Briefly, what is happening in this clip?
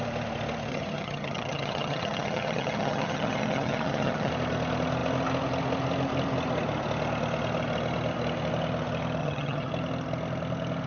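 International Harvester H tractor's four-cylinder engine running at low speed as the tractor is driven.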